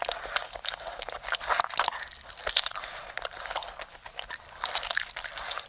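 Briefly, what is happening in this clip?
Close-miked chewing and crunching of roasted chicken in irregular, rapid crackles.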